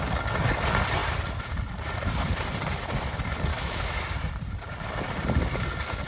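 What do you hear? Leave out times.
Skis hissing and scraping over packed snow on a downhill run.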